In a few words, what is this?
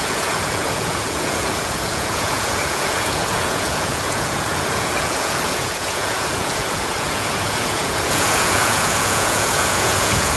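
rain and wind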